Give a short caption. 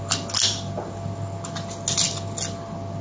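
Small scattered clicks and taps of metal tweezers and fingertips on a smartphone's internal metal shields and plastic parts as its mainboard is prised loose.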